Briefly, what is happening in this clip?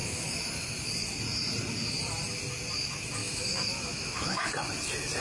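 Steady outdoor insect chorus, like crickets.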